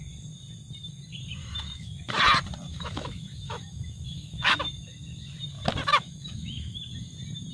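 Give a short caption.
A snared yellow-vented bulbul calling in short bursts while held in the hand, about eight calls.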